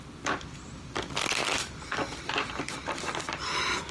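A deck of tarot cards being shuffled by hand: a single snap, then a louder flurry of rapid card slaps around one and a half seconds in, followed by lighter scattered card clicks.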